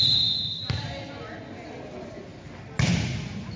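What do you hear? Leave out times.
A volleyball being served and played in a reverberant gymnasium: several sharp ball-contact smacks.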